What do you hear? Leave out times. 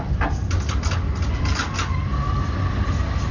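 Small electric robot cars driving on a tiled floor.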